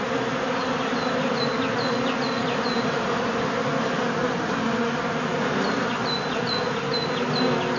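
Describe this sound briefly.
Honeybees buzzing steadily in numbers at the hive entrances, out on their first flight of the year after winter.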